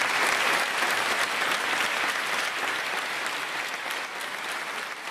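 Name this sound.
applause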